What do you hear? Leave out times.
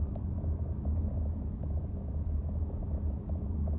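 Steady low rumble of a 2022 Porsche Macan on the move, heard inside the cabin: road and engine noise from its turbocharged EA888 four-cylinder.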